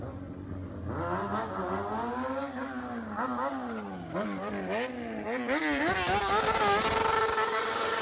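Motorcycle engine idling, then revved in long rising and falling swoops from about half a second in, with quicker blips, and held steady at high revs for the last couple of seconds.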